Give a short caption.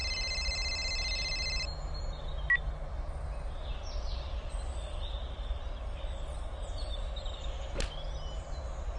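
Outdoor ambience: birds chirping over a steady low rumble of wind.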